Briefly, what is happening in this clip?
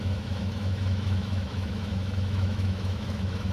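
Dassault MD312 Flamant's two SNECMA 12S inverted V12 piston engines running steadily at low power: an even, low drone that stays level with no revving.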